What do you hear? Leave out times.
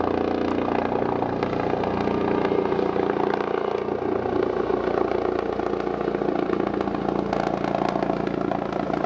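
Eurocopter EC135 twin-turbine helicopter flying overhead: steady rotor beat with turbine whine.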